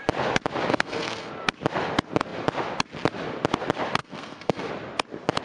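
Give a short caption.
Ground fireworks burning in a metal box: a steady hiss of spraying sparks with rapid, irregular sharp cracks all through.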